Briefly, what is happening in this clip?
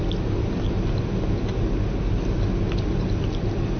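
A person chewing food close to the microphone.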